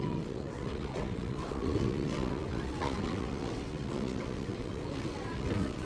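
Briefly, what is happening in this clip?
Bowling alley noise: the continuous low rumble of bowling balls rolling on the lanes and through the ball return, broken by scattered clatters and knocks of pins and balls.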